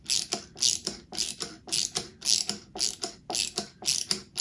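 Quarter-inch drive socket ratchet with a 7/16 socket clicking steadily, about three clicks a second, as it backs out the firing pin of an Austin & Halleck muzzleloader bolt.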